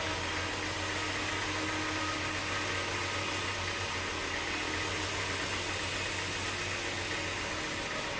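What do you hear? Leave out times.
Vertical band sawmill running steadily, its blade sawing through a teak log fed past on the carriage: a loud, continuous mechanical hiss and drone.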